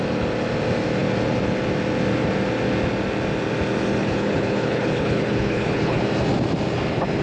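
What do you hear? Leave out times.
2022 Yamaha MT-07's 689 cc parallel-twin engine and exhaust running at a steady engine speed while riding.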